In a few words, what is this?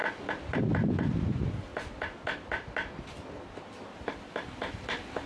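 knocking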